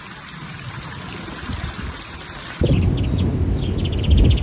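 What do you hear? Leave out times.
Birds chirping and trilling outdoors over steady rushing background noise.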